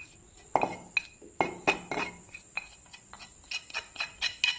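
A small plastic spoon clicking and scraping against a ceramic plate as chilli powder is pushed off it. It makes a string of sharp, irregular clinks, a few a second, each with a slight ring, starting just under a second in.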